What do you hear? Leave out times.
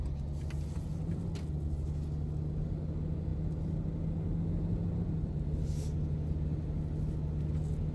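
Car driving on a wet road, heard from inside the cabin.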